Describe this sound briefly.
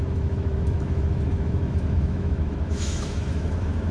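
2001 Orion V diesel transit bus under way, heard from inside the cabin: its Detroit Diesel Series 50 EGR engine and Allison transmission give a steady low rumble with road noise.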